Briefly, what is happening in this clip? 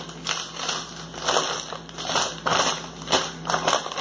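Plastic snack bag crinkling and crackling in irregular bursts as it is handled and lifted.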